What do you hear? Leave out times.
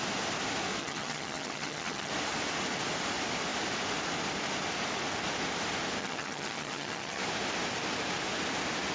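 Waterfall pouring over rock ledges: a steady, unbroken rush of white water.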